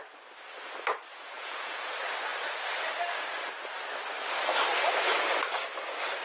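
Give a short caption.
Wood being worked by hand on a jukung canoe's boards.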